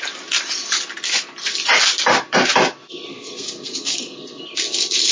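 Plastic spaghetti packet crinkling as it is handled and opened, then dry spaghetti snapped over a pot, about four sharp cracks one and a half to two and a half seconds in, with more crinkling near the end.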